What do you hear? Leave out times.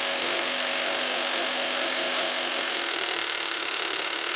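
Cordless impact wrench hammering on a gear puller's forcing screw to draw a rust-seized blade pulley off a lawn mower crankshaft.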